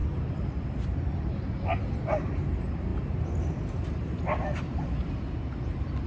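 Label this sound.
dog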